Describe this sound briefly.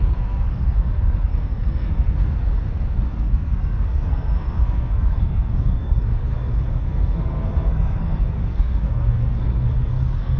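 Norfolk Southern manifest freight train's cars rolling past: a steady, heavy low rumble, with faint thin high tones coming and going.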